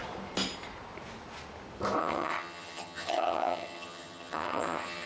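Metal-on-metal clinks and rattles of a steel chuck key being tried in a lathe chuck, in several short clusters, one ringing briefly. It is the wrong key for this chuck.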